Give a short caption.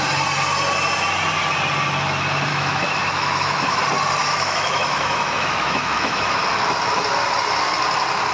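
Two coupled diesel railcars, a JR Shikoku 1000 series and a Tosa Kuroshio Railway 9640 series, pulling away.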